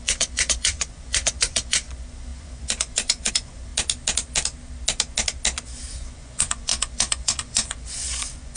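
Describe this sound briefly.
Typing on a Royal Kludge RK F68 keyboard with low-profile RK LoPro Red switches and LoPro ST keycaps.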